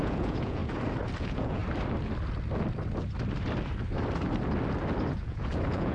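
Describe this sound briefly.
Heavy wind buffeting on a helmet-mounted camera's microphone while riding fast over a rocky dirt trail, with frequent rattling knocks from the bike jolting over stones.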